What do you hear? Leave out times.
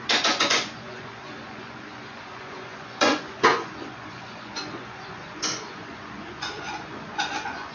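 Plates and other dishes clinking and clattering as they are handled, in short scattered knocks.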